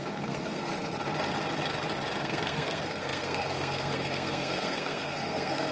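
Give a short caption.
Benchtop drill press running steadily while its bit bores angled holes into a spalted birch workpiece.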